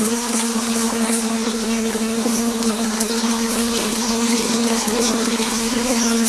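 Steady buzzing hum of a midge swarm: one even drone with an overtone.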